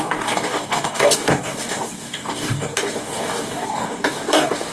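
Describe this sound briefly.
Plastic fairing panels and parts of a toy ride-on motorcycle being handled and fitted together, with irregular clicks, knocks and rustling.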